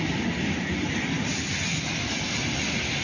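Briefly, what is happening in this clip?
Freight train of covered hopper wagons rolling past at close range: a steady rumble of wheels on the rails, with brief high wheel squeals now and then.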